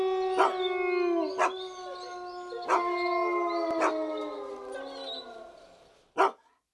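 A dog howling in one long, slowly falling note that fades out, with four sharp hits over it; then two short clicks near the end.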